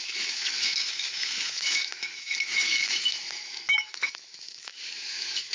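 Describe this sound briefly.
Small glass bottles clinking against one another in repeated short clinks, over rustling and snapping of moss, dry twigs and undergrowth.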